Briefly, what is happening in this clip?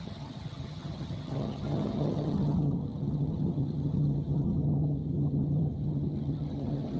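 Rolling thunder from a thunderstorm.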